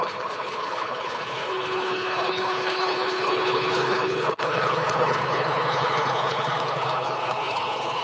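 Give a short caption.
Coastal DCC sound recording of a Class 70 diesel's GE PowerHaul V16 engine, played through the model locomotive's speaker: the engine runs steadily.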